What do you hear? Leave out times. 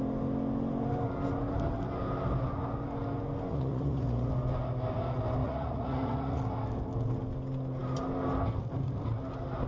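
Alfa Romeo 156's Busso V6 engine under hard driving, heard from inside the cabin. Its pitch climbs under acceleration and drops back with lifts and gear changes, several times over.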